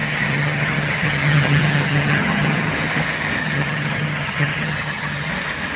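Model railway locomotives running on a layout: a steady electric motor hum with the rolling rattle of wheels on track, swelling for a moment about a second in.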